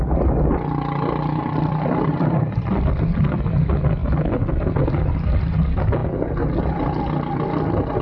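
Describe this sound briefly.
Go-kart engine running continuously on track.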